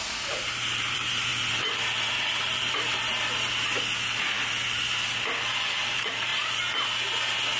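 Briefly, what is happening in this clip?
Narrow-gauge steam locomotive standing at a platform, steam hissing steadily from around its cylinders.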